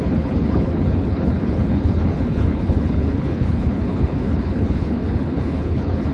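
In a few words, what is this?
car wash dryer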